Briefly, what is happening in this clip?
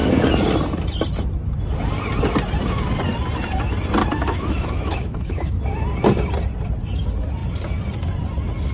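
Electric motor and gear drive of a Traxxas TRX-6 6x6 RC crawler whirring and squealing as it crawls over tree roots, with scattered clicks of the tyres and chassis against wood and stone.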